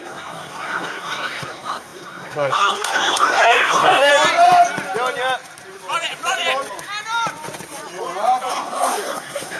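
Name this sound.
shouting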